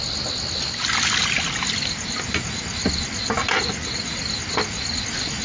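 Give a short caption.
Night insects trilling steadily at a high pitch.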